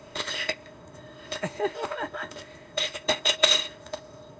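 Cutlery clinking against a plate while a bite of food is taken: a few sharp clinks about half a second in, then a quick cluster of them around two and a half to three and a half seconds in.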